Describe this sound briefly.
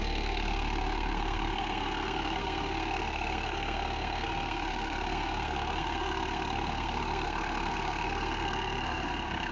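Swaraj 843 XM tractor's three-cylinder diesel engine running steadily under load, hauling a sand-laden trailer through deep sand.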